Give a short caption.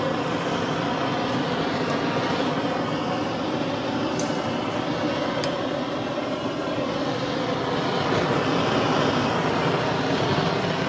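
Blowtorch flame burning with a steady rushing noise as it is played over wire-mesh rabbit cages to singe off shed fur.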